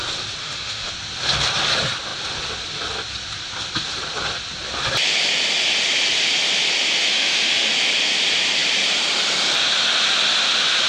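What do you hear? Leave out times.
Scuffs, scrapes and knocks of cavers crawling over rock through tight squeezes.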